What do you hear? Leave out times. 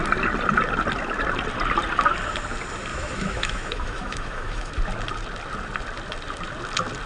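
Scuba regulator heard underwater.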